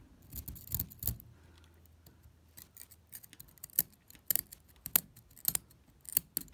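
Metal tweezer tips scraping and picking at soft, poorly cemented, water-soaked sandstone around an embedded fossil shark tooth: sharp, irregular scratches and clicks, bunched together about half a second in, then coming roughly one every half second to second.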